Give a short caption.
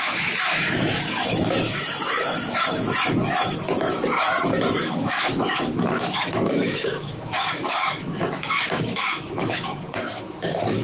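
Metal spoon stirring and scraping spinach in a steel pan.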